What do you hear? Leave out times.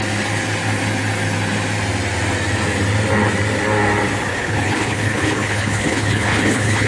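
Pressure washer's high-pressure water jet blasting barnacles off a boat hull: a loud, steady hiss of spray with the washer's motor running underneath.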